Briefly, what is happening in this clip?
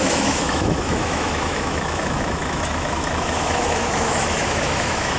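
Highway traffic, trucks and cars, passing at speed over a steady low rumble, swelling as each vehicle goes by.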